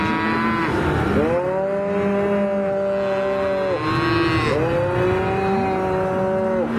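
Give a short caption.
Calves bawling over and over, many long overlapping calls, one after another with hardly a break.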